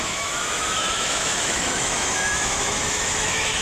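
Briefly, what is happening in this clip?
Electric go-kart driven hard on an indoor track, heard from onboard: the motor's whine rises and falls with speed through the corners over a steady rush of tyre and wind noise.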